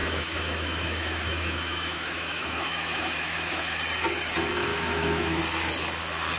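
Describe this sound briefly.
Pressure washer running, its pump humming steadily under the hiss of the water jet spraying over an engine.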